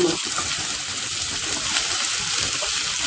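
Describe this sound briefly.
Chopped onion, carrot and capsicum sizzling in hot oil in a wok-style pan, a steady hiss that grows a little louder.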